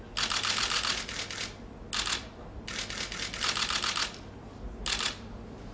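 Rapid, dense clicking in several short runs of a second or less, with brief gaps between them, like keys being struck in quick succession.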